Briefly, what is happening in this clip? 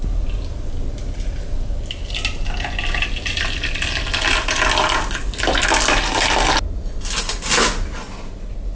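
Kitchen work sounds.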